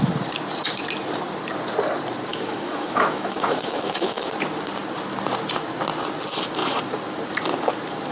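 Close-miked chewing and crunching of raw green papaya salad, with irregular crisp crunches that come thickest about halfway through and again a little later.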